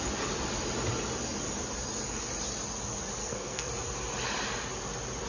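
A steady, high-pitched chorus of insects that does not change.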